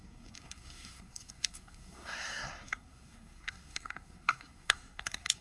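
Cats crunching dry kibble, with a short meow about halfway. In the last two seconds the foil lid of a cat-food cup crackles sharply as it is peeled back.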